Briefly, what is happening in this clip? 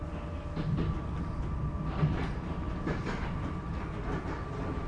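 Interior noise of a Chichibu Railway 7500 series electric train under way: a steady low rumble of the wheels on the rails with a steady whine over it, and scattered clicks as the wheels pass over rail joints.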